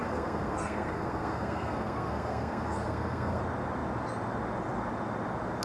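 Steady rumbling running noise of a vehicle, with a low hum underneath. A few short high chirps and falling squeaks come through it about once a second.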